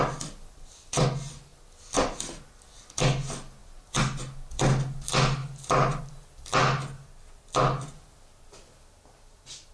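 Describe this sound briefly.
Chef's knife chopping chili peppers on a wooden cutting board: a string of sharp knocks of the blade on the board.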